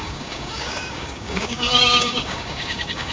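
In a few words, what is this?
goat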